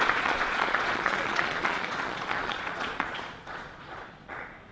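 Audience applauding: a dense patter of many hands clapping that thins out and dies away about four seconds in.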